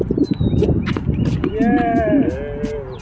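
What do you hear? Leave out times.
A doubles rally on a hard tennis court: repeated sharp clicks of tennis balls struck by rackets and bouncing on the court, along with players' footsteps.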